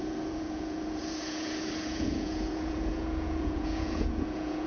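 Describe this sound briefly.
Mazak Integrex mill-turn CNC machine turning a part under flood coolant.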